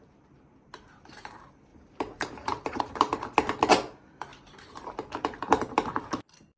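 Metal spoon stirring a thick curd-cheese mixture in a glass bowl, clicking and scraping rapidly against the glass. It starts about one and a half seconds in, breaks briefly around the middle, and ends with a few separate taps.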